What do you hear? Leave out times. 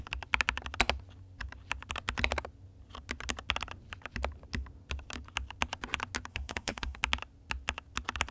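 Keychron K2 Pro mechanical keyboard with Keychron Brown tactile switches and double-shot PBT OSA keycaps being typed on steadily: a dense run of key clacks, broken by a couple of short pauses.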